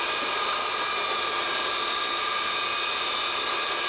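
KC-135A's Pratt & Whitney J57 turbojet engines running steadily on a ground engine run, heard from inside the cockpit: a loud, even rush with a steady high whine.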